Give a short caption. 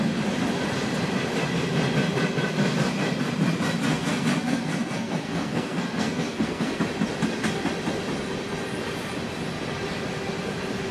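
Empty steel coal cars of a freight train rolling past, with a steady rumble and rattle and the clickety-clack of wheels over rail joints.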